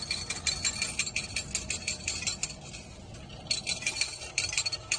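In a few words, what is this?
coins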